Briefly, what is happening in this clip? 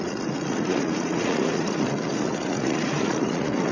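Propeller aircraft engines running: a steady drone that slowly grows louder.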